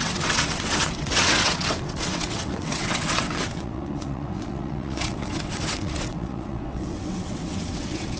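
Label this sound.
knife chopping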